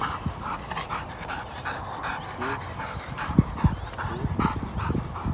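Black Labrador retriever panting rapidly, about four breaths a second, winded from a retrieve. A couple of soft low thumps come around the middle.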